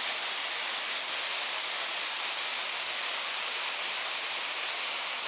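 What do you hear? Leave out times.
A mountain stream rushing steadily: a constant, unbroken hiss of running water.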